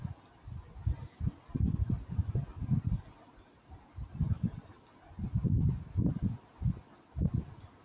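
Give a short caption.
Irregular low thumps and rumbling on the laptop microphone, with a few faint computer mouse clicks as a letter is copied and placed on screen.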